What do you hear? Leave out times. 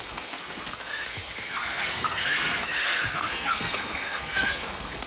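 Birds calling faintly now and then.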